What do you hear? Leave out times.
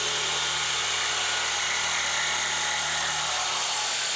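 Electric jigsaw running steadily as its blade cuts a 45-degree mitre through a length of timber architrave.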